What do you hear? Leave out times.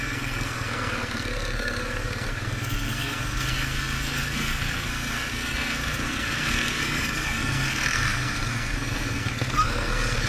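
ATV (quad bike) engine running steadily while the machine rides along a dirt trail.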